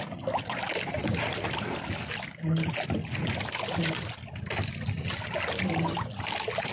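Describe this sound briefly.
Water sloshing and trickling around a small wooden outrigger fishing boat. Irregular clicks and rustles come from a wet gill net being handled as fish are worked free of it by hand.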